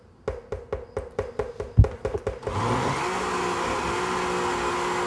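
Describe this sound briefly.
Sea salt shaken from a canister into a blender jar, a quick run of taps.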